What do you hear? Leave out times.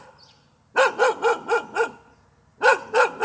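A dog barking over and over in quick runs of two to four barks.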